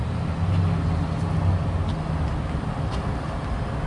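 Low, steady engine rumble of road traffic, with a few faint ticks.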